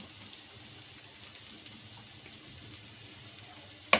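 Chopped garlic sizzling gently in a small amount of oil in a non-stick wok, a steady faint crackle. Near the end come a few quick sharp knocks of the metal spoon against the pan.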